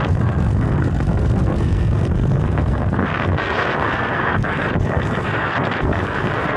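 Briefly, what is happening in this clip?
Heavy wind rush on the microphone while riding a Honda Pridor 100 motorcycle along a road.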